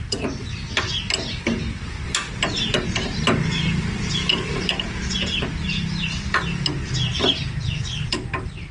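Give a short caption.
A 17 mm combination wrench working the nuts on a reaper's cutter-blade assembly tight, giving irregular sharp metal clicks and clinks. Birds call in the background.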